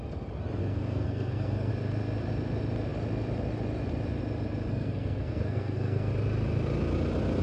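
Yezdi Adventure motorcycle's 334 cc single-cylinder engine running while the bike is ridden along, a steady engine note that grows louder about half a second in and again near the end.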